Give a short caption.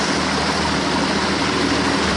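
A boat's engine running steadily with a constant low hum, under loud wind and water noise.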